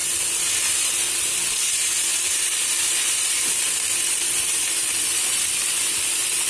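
Raw chicken strips sizzling in hot oil in a non-stick wok as they cook from pink to white, with a slotted spatula stirring them around. The sizzle is a steady hiss that grows louder about one and a half seconds in.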